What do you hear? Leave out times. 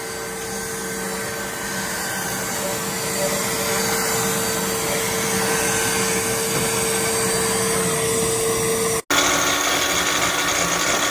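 Router motor running at a steady high pitch while cutting a hardwood block in a router jig.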